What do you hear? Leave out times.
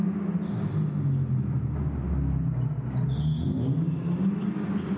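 Car engine revved up and down over and over as the sedan is driven hard around the garage.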